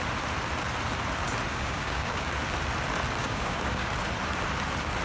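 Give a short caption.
Steady rain falling, drops pattering on a puddle and wet pavement.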